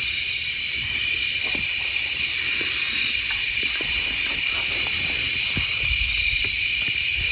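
A steady chorus of night insects, high and faint, with a few faint crackles from a wood fire burning in a stainless steel fire pit. There are a few low thumps near the end.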